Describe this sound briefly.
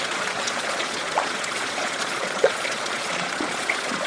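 Shallow stream water rushing steadily over a flat rock slab, close to the microphone.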